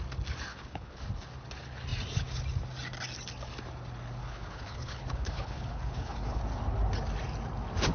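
Mustard-green leaves being picked by hand: rustling of leaves and a few sharp snaps as stems break, over a steady low hum.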